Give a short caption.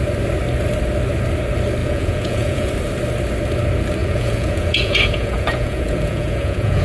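Food sizzling on a tabletop yakiniku grill over a steady low hum.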